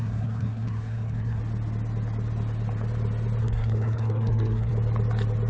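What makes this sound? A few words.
truck engine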